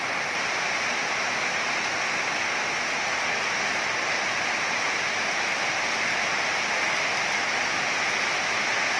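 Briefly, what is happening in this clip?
Heavy rain falling steadily, a dense, even hiss of rain on the surrounding roofs and pavement.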